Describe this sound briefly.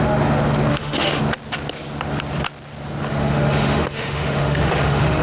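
A steady low hum.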